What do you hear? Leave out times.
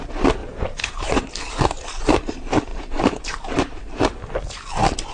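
Soft crushed ice being bitten and chewed close to a clip-on microphone.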